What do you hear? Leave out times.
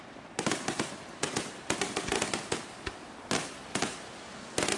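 Aerial fireworks display: rapid volleys of sharp bangs and dense crackling from bursting shells, in clusters with brief lulls between them.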